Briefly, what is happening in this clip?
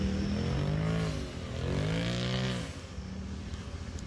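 A motor vehicle engine idling steadily.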